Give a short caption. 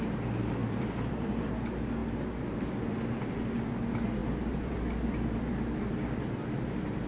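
EMU3000 electric multiple unit at the platform, its onboard equipment humming steadily with a few constant low tones and no change in pitch.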